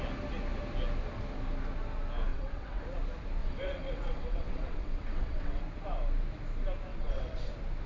Station exit, Zoom H4n + Soundman OKM II
Miaoli County, Taiwan